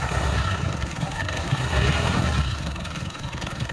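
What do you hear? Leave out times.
1998 Land Rover Defender 110's 300Tdi 2.5-litre four-cylinder turbodiesel idling steadily just after a cold start.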